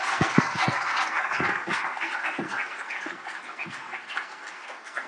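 Audience applauding, loudest in the first couple of seconds and slowly dying away.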